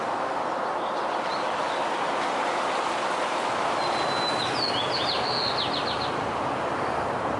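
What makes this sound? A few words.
bird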